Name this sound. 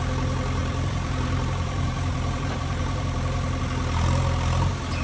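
engine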